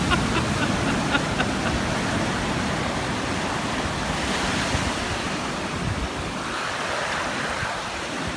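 Ocean surf breaking and washing up the beach in a steady wash, with wind gusting on the microphone.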